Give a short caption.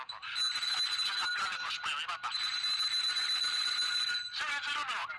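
A voice talking.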